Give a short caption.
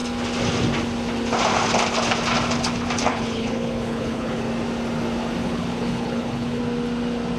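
Volvo EC 300E crawler excavator's diesel engine running under hydraulic load, its pitch stepping up and down as the boom and bucket dig and the machine swings.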